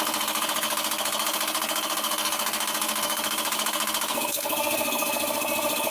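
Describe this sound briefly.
Power hammer striking a red-hot steel bar through a hand-held top tool in a fast, even run of blows.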